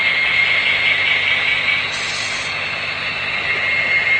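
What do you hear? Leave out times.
Model train running on layout track: a Union Pacific model diesel and its freight cars make a steady rolling rattle and motor whine.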